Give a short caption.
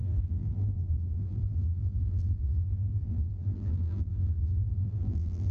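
A steady low rumble with no speech, heavy in the bass, with a few faint clicks over it.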